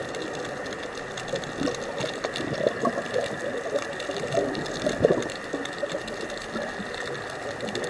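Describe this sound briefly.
Underwater ambience picked up through a camera's underwater housing.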